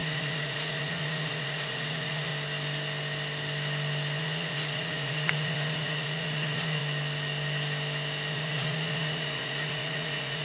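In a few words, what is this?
hum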